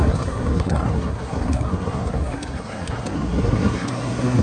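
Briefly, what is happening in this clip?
Golf cart driving, a steady running rumble with a faint whine, light clicks and rattles, and wind on the microphone.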